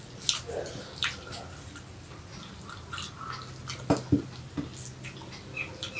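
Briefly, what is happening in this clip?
Two people eating rice by hand from steel plates: faint chewing, lip smacks, and fingers mixing rice against the metal in scattered short clicks.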